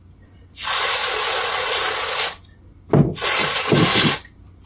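Aerosol contact cleaner sprayed in two hissing blasts: a long one of about two seconds, then a short click and a second blast of about a second.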